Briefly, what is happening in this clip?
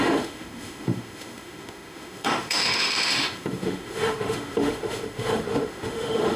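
Rustling and handling of a paper napkin around a glass beer bottle.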